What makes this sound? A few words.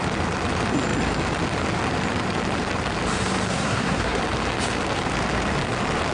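truck engine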